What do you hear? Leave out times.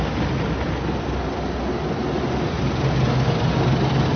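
Automatic car wash heard from inside the car's cabin.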